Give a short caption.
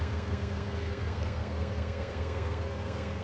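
Allis-Chalmers WC tractor's engine running steadily under load as it pulls a weight-transfer sled down a tractor-pull track.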